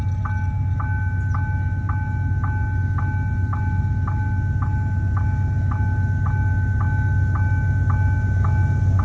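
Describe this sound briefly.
An approaching MRS freight train's diesel-electric locomotive runs with a steady low engine hum that grows louder.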